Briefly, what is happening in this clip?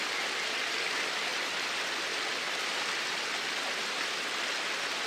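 Rushing water of a rocky rainforest river's rapids, a steady, even hiss.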